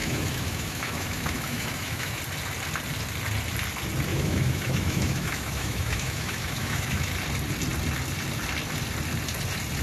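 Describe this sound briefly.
Heavy rain pouring down steadily on trees and roofs, a dense unbroken hiss.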